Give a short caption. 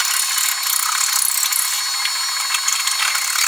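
Hand file rasping along the edge of a laminated plyboard panel, taking off the overhanging formica laminate.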